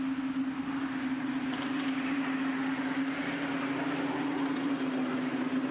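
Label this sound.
miniature train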